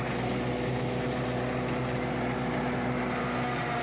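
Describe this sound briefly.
Ford 6610 tractor's diesel engine running steadily while driving a PTO forage chopper that is being hand-fed maize stalks.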